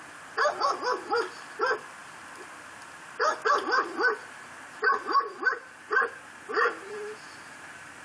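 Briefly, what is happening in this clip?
Pit bull barking in short bursts of several quick barks.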